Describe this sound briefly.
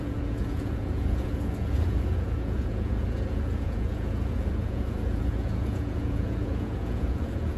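Inside a route bus on the move: a steady low engine drone mixed with road and tyre noise, without breaks.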